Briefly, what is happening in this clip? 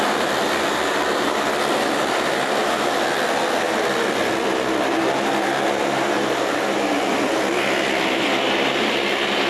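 Several motorcycles circling the vertical wooden wall of a well of death, their engines running together in a loud, continuous drone of overlapping, wavering engine notes.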